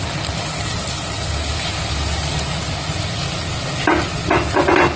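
Egg and tomato mixture sizzling steadily in a hot nonstick pan, with a little water just poured in. A quick run of about five sharp knocks comes near the end.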